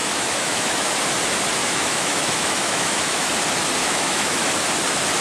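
Small waterfall cascading over boulders into a shallow pool: a steady, full rush of falling water.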